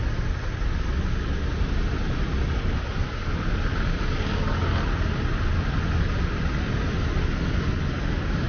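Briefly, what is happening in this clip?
Street traffic, cars and motorbikes passing, a steady low noise of engines and tyres.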